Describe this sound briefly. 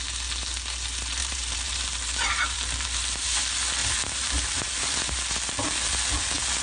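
Tempering of chopped ginger, curry leaves and coriander with mustard seeds sizzling in a spoonful of sesame oil in a small nonstick pan. A steel spoon stirs and scrapes through it, with many light clicks against the pan.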